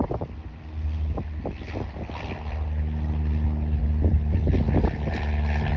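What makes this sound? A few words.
airplane engine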